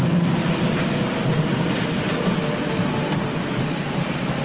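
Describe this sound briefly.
Inside a New Shuttle rubber-tyred people-mover car running on its guideway: a steady rumble of tyres and running gear, with a whine at a few steady pitches over it.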